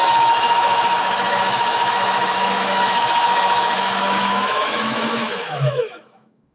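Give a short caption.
Motorized pasta machine rolling a sheet of polymer clay through its rollers on a thin setting.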